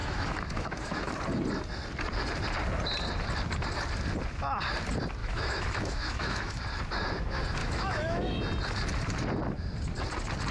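Downhill mountain bike ridden at race speed over dry dirt, heard from a camera on the bike: wind rushing over the microphone, tyres scrabbling and rattling over the ground with frequent knocks from the bike, and spectators shouting as it passes.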